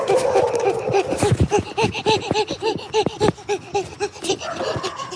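A person laughing in a quick run of 'ha-ha' bursts, about four or five a second, over sharp knocks from the camera being handled.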